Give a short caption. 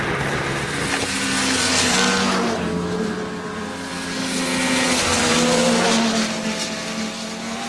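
Snowmobile engine running along a snowy trail, its pitch rising and falling with the throttle.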